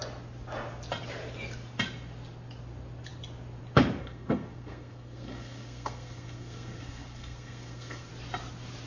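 Metal utensils clinking and scraping in a stainless steel bowl as broth is mixed into mulhoe, scattered light clicks with a louder pair of knocks about three and a half seconds in, over a steady low hum.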